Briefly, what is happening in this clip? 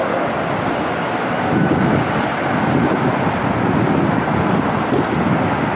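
Distant roar of a British Airways Boeing 787-8's Rolls-Royce Trent 1000 jet engines on its takeoff roll, mixed with wind buffeting the microphone in gusts.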